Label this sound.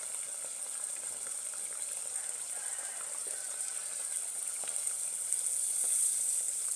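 frying food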